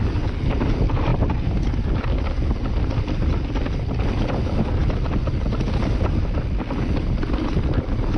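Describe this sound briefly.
Wind buffeting a mountain bike rider's camera microphone, mixed with tyre noise and the bike rattling over a leaf-covered dirt trail.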